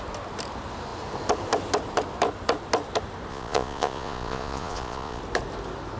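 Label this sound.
knife chopping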